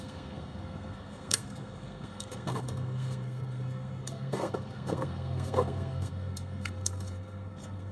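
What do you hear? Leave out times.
Instant-heat transformer soldering gun humming low and steadily as it heats a wire joint on an LED strip.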